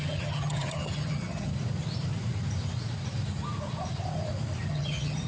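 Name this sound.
animal calls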